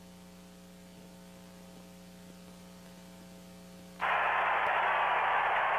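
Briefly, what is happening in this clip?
A television broadcast feed dropping out as the earthquake cuts the signal. It opens with a loud burst of static.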